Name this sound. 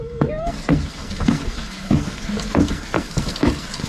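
footsteps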